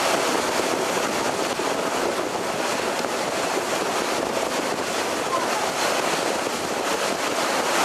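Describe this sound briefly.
Steady rush of water and wind from a moving passenger ferry under way on open sea, with a faint steady hum underneath.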